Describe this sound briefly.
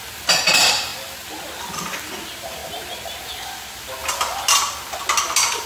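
Kitchen dishes and utensils clattering as they are handled: a handful of separate sharp knocks and clinks.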